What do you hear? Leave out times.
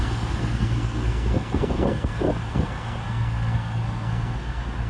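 CrossCountry Class 221 Super Voyager diesel-electric multiple unit pulling into the platform, its underfloor diesel engines humming steadily as it rolls slowly past, with wheel and rail noise.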